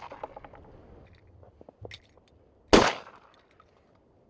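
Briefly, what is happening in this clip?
Three shotgun shots fired with Eley VIP Steel cartridges, each a sharp report with a short echoing tail.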